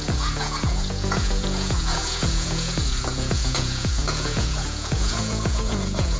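Borali fish frying in hot oil in a kadai, a steady sizzle with crackling, while a steel spoon stirs and bastes the pieces. A low repeating thump runs underneath.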